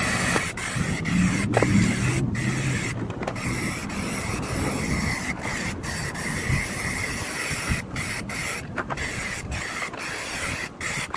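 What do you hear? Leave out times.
Spray paint hissing from a nozzle in repeated long bursts, stopping and restarting with many short breaks, as a metal mower deck is coated.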